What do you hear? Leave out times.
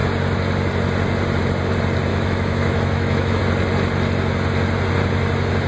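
Piper Cherokee's piston engine and propeller droning steadily, heard inside the cockpit on final approach to landing.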